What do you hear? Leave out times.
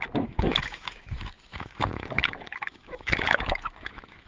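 Seawater sloshing and splashing over a wrist-mounted GoPro in the surf, a loud uneven churn with many sharp splashes.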